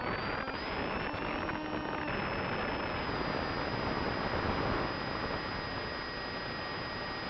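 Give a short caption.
Easy Star 2 RC plane's electric motor and propeller spooling up.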